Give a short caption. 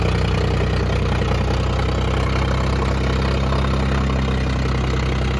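1981 Ford backhoe's engine running steadily as the machine is driven along.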